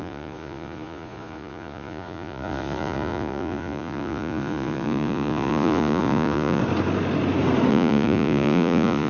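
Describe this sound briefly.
Fiat tractor's diesel engine running while pushing manure and soil with a rear scraper blade.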